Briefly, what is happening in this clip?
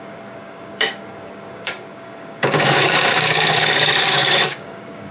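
Half-inch bowl gouge cutting into green, wet cherry on a spinning wood lathe while hollowing a bowl.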